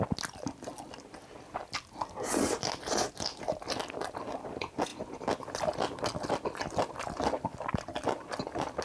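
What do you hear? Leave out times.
Close-miked eating: a man slurps Chapagetti black-bean noodles and chews noodles and kimchi, with wet chewing and crunching throughout.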